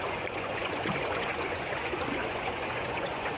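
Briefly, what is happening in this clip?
Shallow stream running steadily, a constant rush of water with faint trickling.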